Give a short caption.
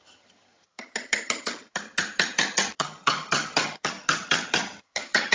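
Mortise chisel driven into a wooden board by rapid mallet blows, chopping out a mortise. The blows come in quick bursts of several strikes with short pauses between, each strike with a hollow woody ring.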